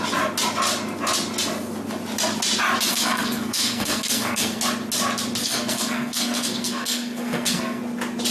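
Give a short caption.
Schnauzer puppy panting and scampering about, with many quick irregular clicks and scuffles. A faint steady hum runs underneath.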